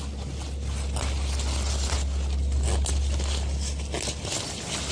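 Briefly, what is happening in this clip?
Vegetables being picked and handled by hand: scattered sharp snaps, tears and crinkles of stems and leaves over a steady low rumble.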